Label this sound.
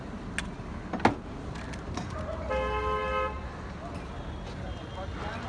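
vehicle horn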